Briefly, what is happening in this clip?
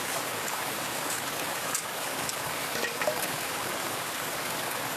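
Steady rain hiss.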